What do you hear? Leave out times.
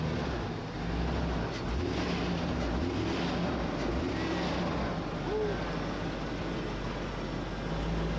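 Hummer H2's V8 engine running under load as the SUV crawls up and over a dirt mound.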